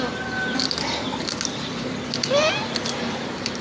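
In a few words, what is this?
monkey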